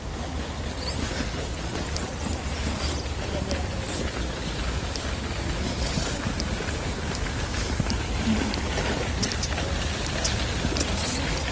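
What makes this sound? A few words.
wind and fountain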